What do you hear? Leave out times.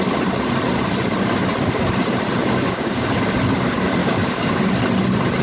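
Steady low mechanical hum of a running motor, with cloth being shifted and rustled by hand.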